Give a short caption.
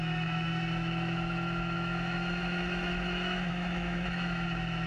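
Honda CB1000R's inline-four engine running at a steady cruise, heard onboard with wind rush on the microphone.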